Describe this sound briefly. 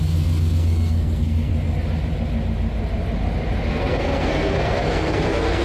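Sports car engines at a drag strip: a deep, steady engine rumble.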